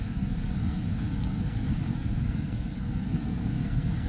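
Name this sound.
river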